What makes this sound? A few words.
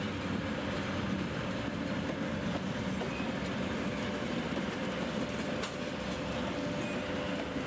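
diesel locomotive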